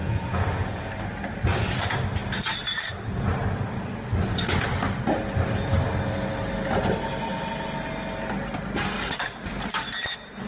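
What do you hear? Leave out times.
Automatic double-head tube tapping machine running through its cycle: a steady motor hum.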